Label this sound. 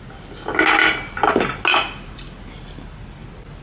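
plastic toys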